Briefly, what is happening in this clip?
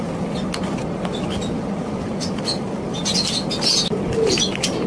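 Paper prints and cards being handled and shuffled on a desk, with scattered crisp rustles, flicks and snips of scissors cutting paper over a steady low background hum.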